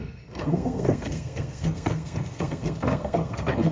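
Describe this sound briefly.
Narrow-gauge Hunslet saddle-tank steam locomotive running slowly over the track.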